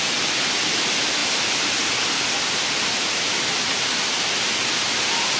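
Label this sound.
background noise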